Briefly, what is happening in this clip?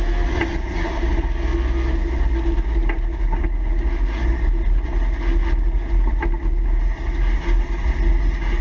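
Trabant stock car's engine running hard on a dirt track, heard from inside the stripped cabin over a heavy low rumble from the car bouncing along.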